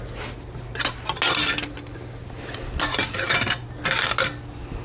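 Metal clinking and scraping in three short clusters as a piston ring compressor is handled at the base of a Harley-Davidson Evo cylinder being eased down over the piston rings.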